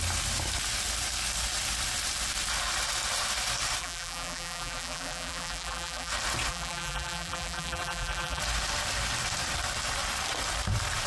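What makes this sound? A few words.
frying pan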